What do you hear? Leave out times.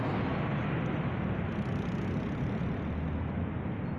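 Jet engines of a low formation of military jet fighters flying over.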